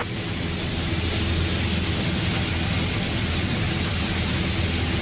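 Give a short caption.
Piper light aircraft's piston engine and propeller droning steadily in cruise flight, heard inside the cabin.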